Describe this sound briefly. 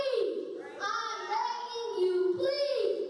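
A child rapping into a handheld microphone, the voice amplified through a PA, with a few hand claps among the lines.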